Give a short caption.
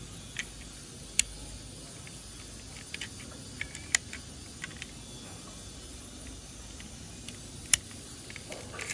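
A small die-cast metal toy car being handled.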